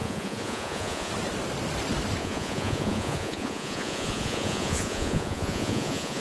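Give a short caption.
Sea waves washing and breaking against shoreline rocks, a steady rushing surf that swells and ebbs, with wind buffeting the microphone.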